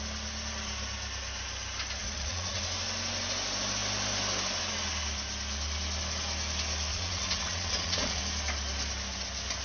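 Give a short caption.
Rock crawler buggy's engine running at low revs, its pitch shifting a little as the buggy crawls, with scattered sharp knocks.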